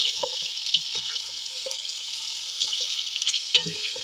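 Bone-in lamb and onions sizzling in a pot as they brown, stirred with a wooden spatula that knocks and scrapes against the meat and the pot now and then.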